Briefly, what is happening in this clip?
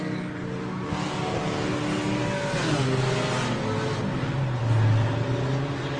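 A field of enduro race cars running laps of an oval track, their engines rising and falling in pitch as they come through.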